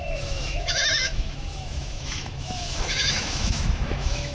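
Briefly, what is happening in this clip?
An animal calling over and over.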